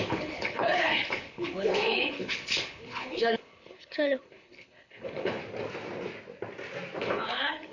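Voices talking and calling out in short bursts, with a brief lull about halfway through.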